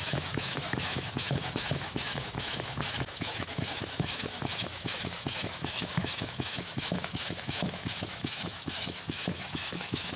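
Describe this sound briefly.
Electric balloon pump running steadily and blowing air into a balloon: a continuous rapid fluttering hiss over a low hum.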